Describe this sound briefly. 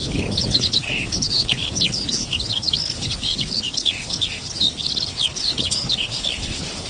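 Songbirds chirping and trilling, with many quick calls overlapping, over a low, uneven rumble.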